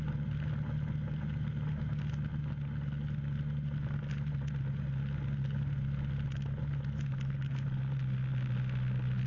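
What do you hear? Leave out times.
ATV engine running steadily under way at an even throttle.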